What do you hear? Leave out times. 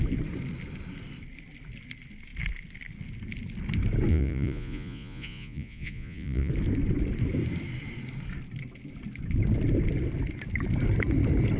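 Scuba diver breathing through a regulator underwater.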